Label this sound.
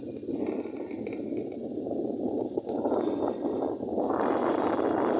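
wind noise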